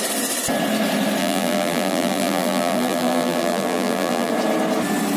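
Diesel engine of a TDT-55 tracked logging skidder running steadily, with an abrupt shift in the sound about half a second in.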